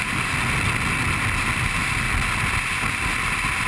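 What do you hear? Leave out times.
BMW 135i's turbocharged straight-six pulling hard at track speed, heard inside the cabin over steady road and wind noise.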